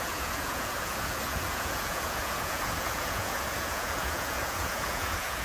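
River water rushing steadily over rocks in a narrow rocky gorge, an even hiss. It cuts off abruptly near the end.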